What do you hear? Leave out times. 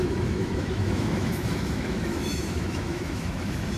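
Freight train cars rolling past at close range.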